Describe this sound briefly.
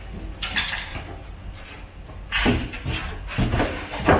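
Polystyrene foam packing pieces being pulled off a boxed television and handled: a string of irregular scrapes and knocks several times over.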